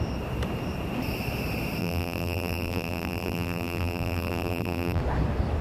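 An insect calling outdoors: a steady, high-pitched buzzing trill that is faint at first, grows stronger about a second in, and stops abruptly near the end.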